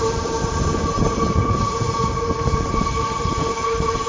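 Hankyu 9000 series electric train rolling slowly over curved track and points, with a steady high-pitched wheel squeal over a low rumble and irregular knocks of wheels over rail joints.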